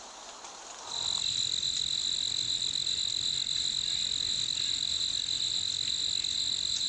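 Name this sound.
crickets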